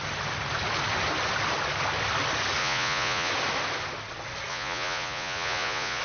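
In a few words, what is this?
waves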